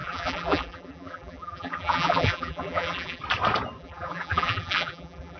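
A series of water splashes and sloshes in a shallow swamp as a hooked snakehead fish is pulled from the water and the angler wades.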